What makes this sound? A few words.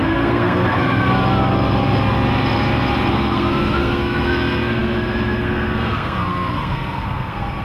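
outboard motor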